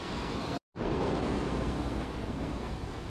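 Ocean surf washing over and around rocks, mixed with wind buffeting the microphone as a steady rushing noise. The sound drops out completely for a moment just under a second in, then carries on.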